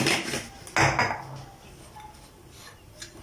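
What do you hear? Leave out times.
Metal teaspoon clinking and scraping against a ceramic bowl as spices are stirred into dry breadcrumbs: a few separate clinks.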